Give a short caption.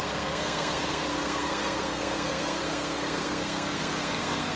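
Twin Detroit Diesel 6-71 two-stroke diesel engines of a Chamberlain tractor running steadily.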